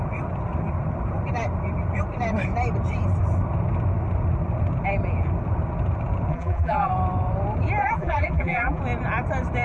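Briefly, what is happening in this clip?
Steady low rumble of road and engine noise inside a moving car's cabin.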